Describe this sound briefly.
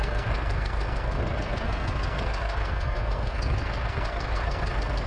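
David Brown 990 loader tractor's engine idling steadily.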